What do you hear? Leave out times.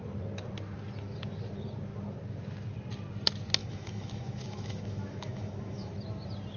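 Light clicks and taps of wrapped lollipops being handled and set down.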